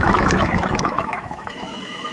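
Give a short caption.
Scuba diver breathing through a regulator underwater. Hissing inhalations with a steady whistle-like tone alternate with rushes of exhaled bubbles.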